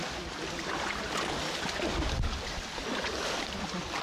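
Muddy pond water sloshing and splashing as people wade and handle bamboo polo fish traps, with one low thump about two and a half seconds in.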